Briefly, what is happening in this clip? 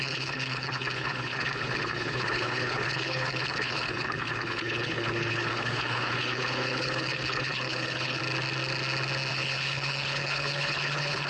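Motorcycle engine running at road speed, its note rising and falling as the rider works the throttle through the bends, over a steady rush of wind and road noise.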